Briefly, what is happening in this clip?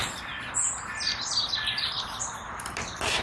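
Small birds chirping and twittering in short, high calls.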